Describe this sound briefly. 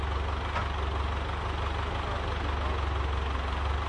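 Diesel tractor engine idling steadily.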